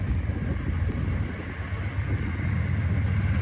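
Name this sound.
passenger train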